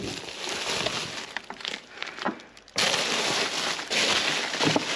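Plastic food packaging rustling and crinkling as groceries are shifted about in a wheelie bin. About three seconds in, a louder, steady hiss cuts in abruptly.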